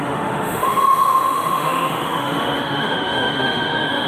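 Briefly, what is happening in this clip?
CAF-built electric metro train pulling out of an underground station over a steady rumble of wheels and running gear.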